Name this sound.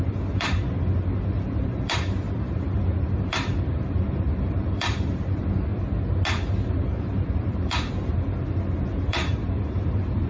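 metronome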